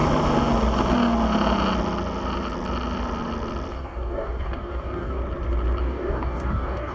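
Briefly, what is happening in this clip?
Steady rush of wind noise on the microphone over a running vehicle engine.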